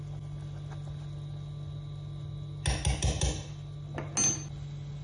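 Metal kitchen utensils clattering: a quick run of four sharp clinks about three seconds in, then two more a second later, over a steady low hum.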